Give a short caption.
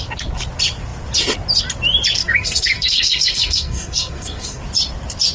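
Several small birds chirping and singing in the surrounding trees, with quick repeated trills now and then. Scattered faint clicks are heard among them.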